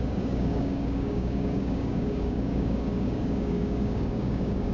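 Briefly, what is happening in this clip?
Large engine running at a steady, unchanging drone with a constant low hum.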